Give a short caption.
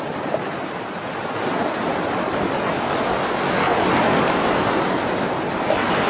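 Ocean surf sound: a steady rushing wash of waves that swells and eases a few times.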